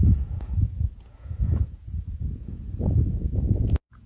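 Footsteps on dry ground and handling of a hand-held camera: irregular low thumps and rumbling on the microphone, about one every half second to a second.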